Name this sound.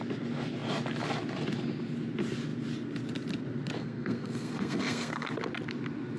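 food packaging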